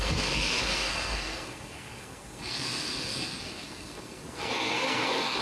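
A woman breathing slowly and quietly: three long, airy breaths with short pauses between them.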